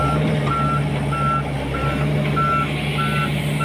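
Volvo wheeled excavator at work: its diesel engine runs with a steady low drone while its warning alarm beeps in one high tone, about twice a second.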